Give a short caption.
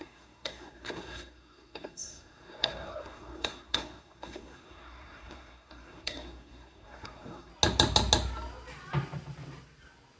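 A spoon stirring shredded chicken in a pressure-cooker pot, knocking and scraping against the pot in scattered clicks.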